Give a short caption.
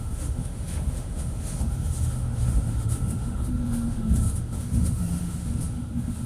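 Tram running along its route: a steady low rumble.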